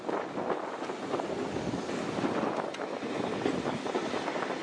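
Heritage steam-hauled passenger coaches rolling along the track into a station, wheels and running gear clattering and rattling in an irregular stream, with wind buffeting the microphone held out of the window.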